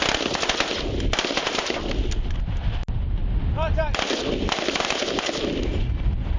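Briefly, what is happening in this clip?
Several rifles firing on a firing line, shots from different shooters overlapping.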